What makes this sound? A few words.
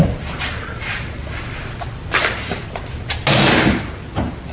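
power drill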